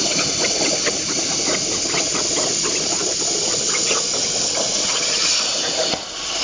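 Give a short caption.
CNC plasma torch cutting 3/4-inch steel plate over a water table: a loud, steady high-pitched hiss of the plasma arc.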